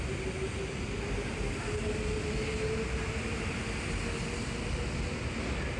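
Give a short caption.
Kintetsu Aozora charter electric train departing and accelerating past along the platform: a steady rumble of wheels on rails that grows louder.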